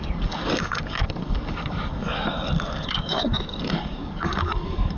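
Wind buffeting the microphone under scattered sharp clicks and knocks of handling gear while holding up a caught red drum on a lip grip aboard a kayak; the loudest knock comes about four seconds in.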